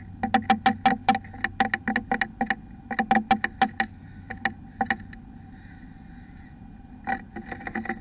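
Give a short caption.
Blue tit inside a wooden nest box, scratching and pecking at its nest material: bursts of rapid clicks and taps that come and go, over a steady electrical hum.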